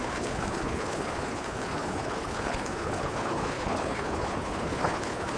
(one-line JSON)
{"title": "Trégastel, France - Sea, Wind & Rain", "date": "2015-03-02 12:24:00", "description": "La pluie tombe sur le sol meuble entre les arbres et la plage.Un peu de vent.\nSoft rain falling on soft dirt under some trees, next to the beach.A little wind.\n/Oktava mk012 ORTF & SD mixpre & Zoom h4n", "latitude": "48.84", "longitude": "-3.50", "altitude": "4", "timezone": "GMT+1"}